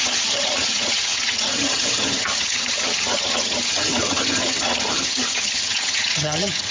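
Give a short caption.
Cumin with crushed ginger and garlic sizzling steadily in hot mustard oil in a kadhai, with a spatula clicking and scraping against the pan as it is stirred.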